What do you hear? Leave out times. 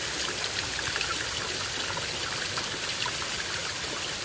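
Shallow rocky stream trickling and running steadily.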